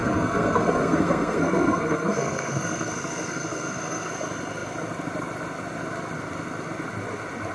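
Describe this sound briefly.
Scuba diver breathing through a regulator, heard underwater.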